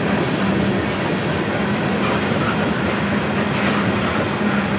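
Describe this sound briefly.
Freight train's covered hopper cars rolling past: a steady rush of steel wheels on rail with a low hum and the clickety-clack of wheels over rail joints.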